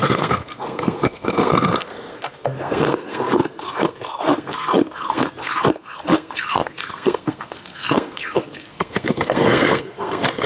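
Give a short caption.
Biting and chewing a large block of white ice.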